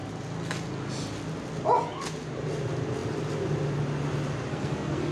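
A dog gives one short yip about one and a half seconds in, over a steady low hum, with a few light crinkles of the plastic mailer bag being handled.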